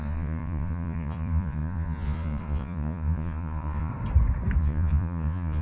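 Steady low rumble of outdoor background noise, with a few faint ticks and a brief hiss about one and a half seconds in.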